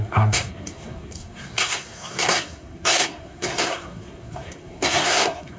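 Spoons clinking and scraping on steel plates during a meal, in short irregular clatters, with a plastic water bottle being handled and drunk from.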